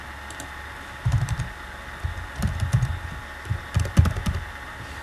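Typing on a computer keyboard: several short runs of key clicks over about four seconds, with a faint steady hum underneath.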